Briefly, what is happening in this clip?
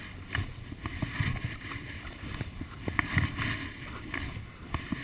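Paddle strokes and water splashing and lapping against a stand-up paddleboard on calm water, coming and going unevenly, with some wind on the microphone.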